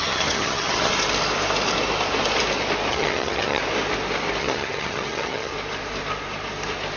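G-scale Piko BR 204 model diesel locomotive and ore hopper wagons rolling along brass track, wheels clicking over the rail joints every half second or so. The rolling noise is loudest in the first second or two and slowly eases as the train moves away.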